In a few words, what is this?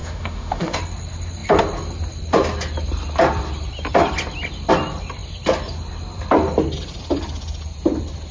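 footsteps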